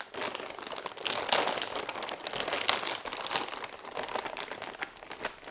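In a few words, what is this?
plastic bag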